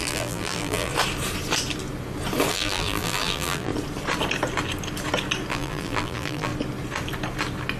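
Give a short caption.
Close-miked eating of udon noodles.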